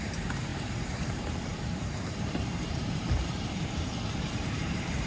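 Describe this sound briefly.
Steady street noise.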